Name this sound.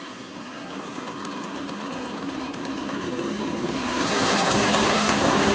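diesel engine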